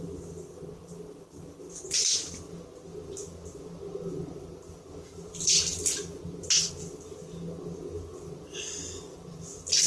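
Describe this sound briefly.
Blue glitter slime being poked and squeezed by hand, making irregular sharp clicks and pops, a few much louder than the rest, over a steady low hum.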